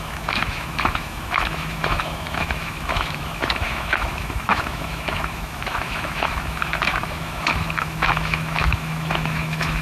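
Footsteps of a hiker walking on a dirt forest trail covered in dry leaves and twigs, at a steady pace of about two steps a second.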